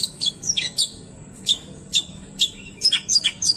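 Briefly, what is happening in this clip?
Long-tailed shrike (cendet) singing.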